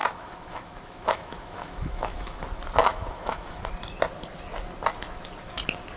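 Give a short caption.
Close-miked chewing of a mouthful of slate pieces: sharp, irregular crunches.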